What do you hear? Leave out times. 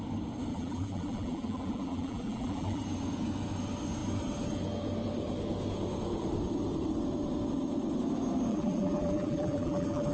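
Airbus AS350 Écureuil helicopter's turbine and rotor running on the ground, heard from outside.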